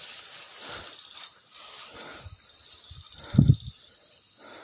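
Crickets chirring in a steady, high, unbroken drone. About three seconds in come two quick, dull low thumps, louder than the insects.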